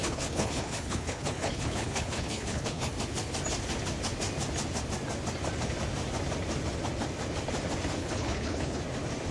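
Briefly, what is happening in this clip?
A long steam-hauled train of coal hopper wagons rolling past, its wheels clattering over the rail joints in a fast, even rhythm.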